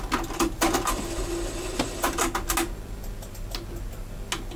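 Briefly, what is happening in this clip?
Pioneer CT-P720WR cassette deck's transport mechanism clicking and clunking again and again as its buttons are pressed, in irregular clusters over a steady hum. The mechanism will not go into fast forward or rewind: a lever arm is not quite latching over its clip.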